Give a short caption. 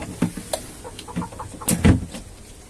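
Domestic hens clucking.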